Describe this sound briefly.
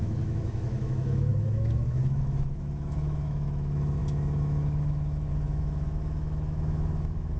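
Plymouth Duster's 318 V8 engine heard from inside the cabin, rising in pitch as the car accelerates.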